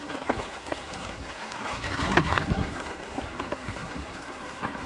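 Loaded touring bicycle rolling over a rutted dirt track: tyre crunch on dry dirt with many small irregular knocks and rattles from the bike and its bags. It gets bumpier and louder about two seconds in.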